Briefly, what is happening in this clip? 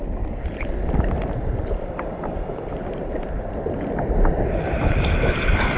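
Shallow water sloshing and gurgling around a GoPro held at the waterline, muffled as the camera dips under, with scattered small clicks and pops.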